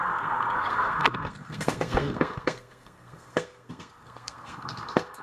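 Handling noise: a steady hiss that cuts off about a second in, then scattered clicks and knocks, the sharpest about three and a half and five seconds in.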